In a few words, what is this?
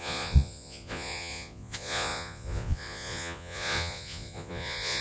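breathing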